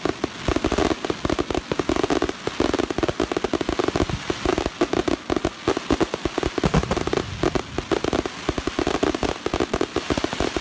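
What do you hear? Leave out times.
Aerial fireworks going off in a continuous barrage: many shell bursts and crackling stars packed close together, with bang after bang and no let-up.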